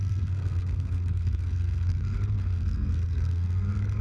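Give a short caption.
Snowmobile engine running under way with a steady low rumble.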